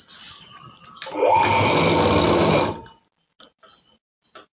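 Sewing machine running a short burst of stitching for about a second and a half, its pitch rising as it starts, then stopping. A few faint clicks before and after.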